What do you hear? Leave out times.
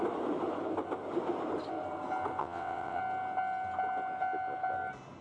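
Japanese level-crossing alarm ringing steadily while a Kintetsu Gose Line train passes over the crossing.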